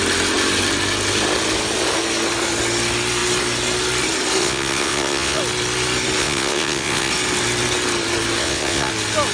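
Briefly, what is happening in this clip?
Small ATV engine running steadily under way.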